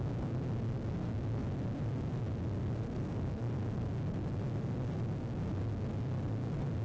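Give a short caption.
A loud, steady low drone with a hiss over it, unchanging throughout.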